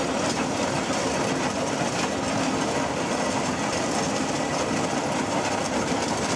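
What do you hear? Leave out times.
Aveling and Porter steam road roller on the move along a road: a loud, steady running noise of the engine and its iron rolls on the road surface, heard from just behind it.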